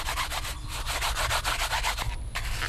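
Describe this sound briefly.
Bare hands scrubbing a soapy rubber scooter floor mat, a dense run of quick rubbing strokes.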